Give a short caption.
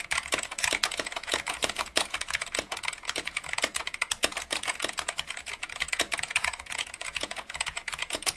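Typing on an Alpherior Keys AK-TKL keyboard fitted with FlareTech red linear optical switches: a quick sound test of the switches. It is a dense, steady run of key clicks.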